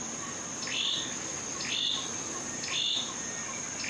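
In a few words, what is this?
bird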